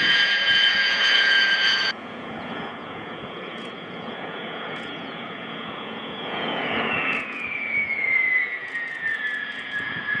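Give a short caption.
B-2 Spirit's four General Electric F118 turbofans running at high power, a steady high-pitched jet whine over a rushing noise.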